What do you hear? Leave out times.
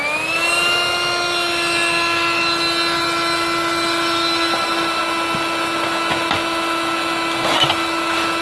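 Naturehike portable electric air pump switching on and running, inflating an air tent.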